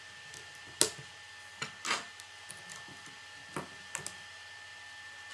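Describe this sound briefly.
Plastic K'nex rods and connectors clicking as they are snapped together by hand, in scattered sharp clicks.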